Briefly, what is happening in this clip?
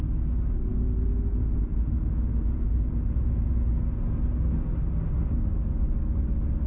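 1973 GMC C2500 pickup driving on the road, heard from inside the cab: a loud, steady low rumble of engine and road noise.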